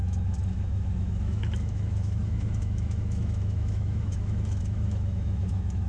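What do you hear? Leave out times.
Vehicle engine and drivetrain running steadily, heard from inside the cab as it drives over a dirt trail: a constant low drone.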